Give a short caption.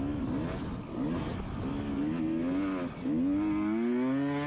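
Dirt bike engine being ridden hard, its pitch rising and falling constantly as the throttle is worked and gears change.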